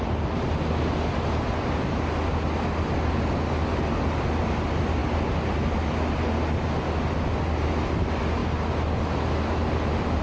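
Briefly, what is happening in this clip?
Steady low engine drone of a ship under way, with wind and rushing water over it; the level holds even throughout.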